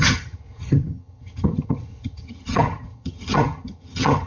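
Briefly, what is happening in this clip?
A kitchen knife slicing through raw lotus root, each cut ending in a knock on a plastic cutting board. A few lighter cuts come first.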